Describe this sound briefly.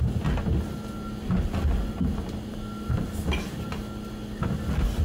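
Bread dough being kneaded by hand on a floured silicone baking mat.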